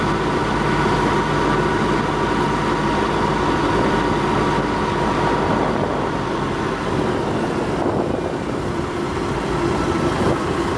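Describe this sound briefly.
Small diesel shunting locomotive's engine running steadily under way, heard close to its engine hood.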